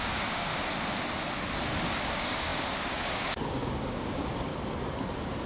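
Loud, steady rushing noise of water and wind on the microphone. About three and a half seconds in it changes abruptly, the high hiss dropping away.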